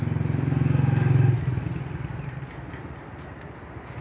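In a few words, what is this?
engine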